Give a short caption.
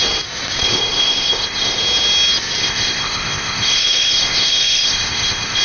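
Milling cutter machining a block of aluminium on a milling machine with a rotary table.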